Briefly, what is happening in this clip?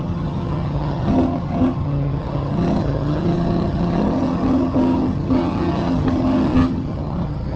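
Honda CRF450RX's 450cc single-cylinder four-stroke engine heard close up while trail riding, revving up and down as the throttle is worked.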